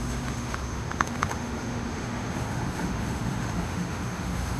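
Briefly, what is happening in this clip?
Steady high-pitched insect trill in the background of a quiet garden.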